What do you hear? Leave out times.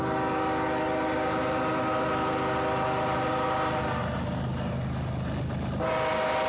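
Approaching CSX freight train led by diesel locomotives, its rumble growing steadily louder.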